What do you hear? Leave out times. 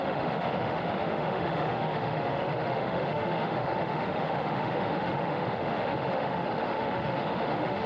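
Long Island Rail Road electric multiple-unit trains running across a steel trestle viaduct, a steady, loud rolling noise.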